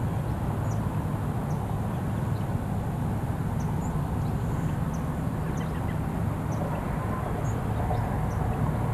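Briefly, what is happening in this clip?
Outdoor ambience.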